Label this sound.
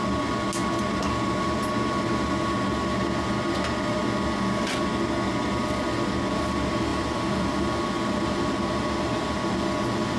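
inducer motor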